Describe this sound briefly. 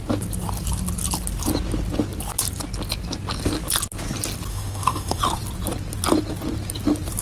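A person biting into and chewing lumps of chalk coated in a creamy paste: a run of irregular crisp crunches and cracks.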